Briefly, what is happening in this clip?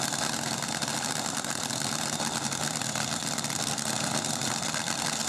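Top Fuel dragster engines running steadily at the starting line.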